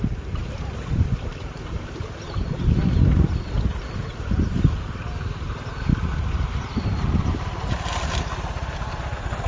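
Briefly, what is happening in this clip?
Wind buffeting the microphone: an irregular low rumble that surges and fades in gusts, with faint high chirps now and then.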